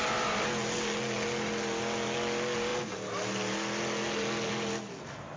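High-horsepower truck engines held at high revs while the tires spin on concrete, with a brief dip a little under three seconds in and the throttle backing off about five seconds in.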